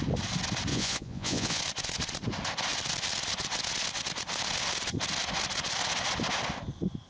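Small experimental solid rocket motor with potassium perchlorate–silicone (GE Silicone II binder) propellant burning in a static test: a rushing hiss thick with irregular crackles and pops. It cuts out for a moment about a second in, then picks up again and burns for about seven seconds before dying away. The stutter is the chuffing expected from this silicone-bound formulation.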